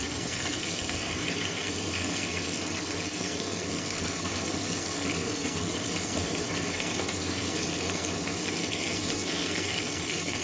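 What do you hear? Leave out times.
Bata fish pieces frying in hot mustard oil in a kadai: a steady sizzle.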